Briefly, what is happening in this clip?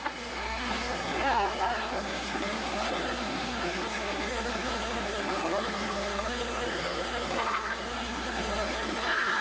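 A riverboat's engine running with a steady, even drone.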